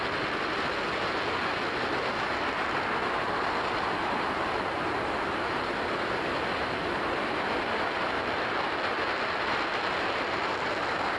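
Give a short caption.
RS-25 liquid-hydrogen/liquid-oxygen rocket engine firing in a hot-fire test.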